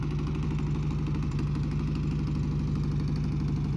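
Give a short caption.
Engine of a Fiber-Fab Gazelle kit car (1929 Mercedes replica) idling steadily at an even pitch.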